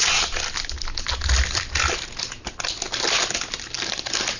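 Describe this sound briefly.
Foil trading-card pack wrapper being crinkled and torn open by hand.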